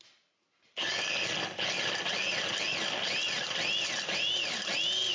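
Electric food chopper running on a load of vegetables, fruit and nuts. It starts abruptly about half a second in and runs loud for about five seconds, its pitch rising and falling about twice a second as the blades chop through the pieces.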